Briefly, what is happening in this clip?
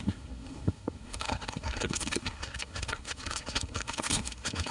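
A steel chisel pares and scrapes a plywood step, giving many short, irregular scrapes and clicks.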